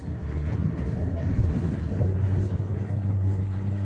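Steady low engine drone and road rumble heard from inside a moving vehicle.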